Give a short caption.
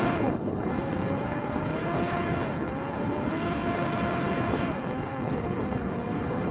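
Parrot Disco drone's electric motor and pusher propeller whining in flight, the pitch rising and falling continually with the throttle, over a steady rush of wind.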